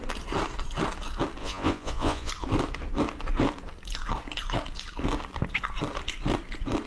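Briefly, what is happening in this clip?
Crunching and chewing of a block of compressed shaved ice coated in milk powder.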